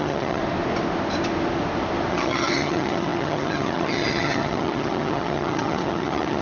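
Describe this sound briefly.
Bauer GB 50 hydraulic grab rig running steadily with a constant mechanical hum. Scattered metallic knocks come through.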